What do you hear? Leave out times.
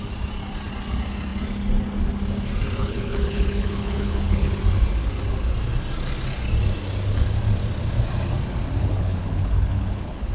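City street traffic: motor vehicles running and passing on the road alongside, a steady low rumble.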